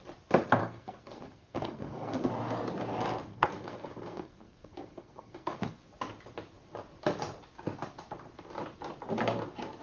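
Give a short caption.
Clear plastic packaging crinkling and rustling as a boxed figure is unpacked, with short clicks and knocks of the rigid plastic insert.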